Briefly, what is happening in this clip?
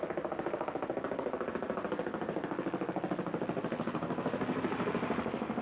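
A steady machine drone with a fast, even throb.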